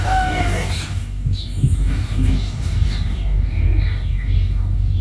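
A rooster's crow holding a long note and trailing off about a second in, followed by chickens clucking, over a steady low hum.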